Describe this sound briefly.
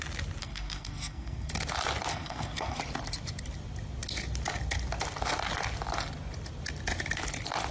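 Utility knife blade shaving and cutting into a bar of soap, with crisp crunching and crinkling as shavings break off, coming in irregular clusters of quick strokes.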